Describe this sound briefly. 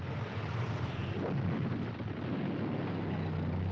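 Air-raid sound from a film soundtrack.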